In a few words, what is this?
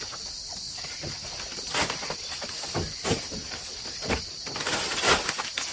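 knocks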